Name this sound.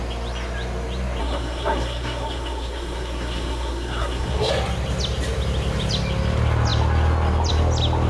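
cough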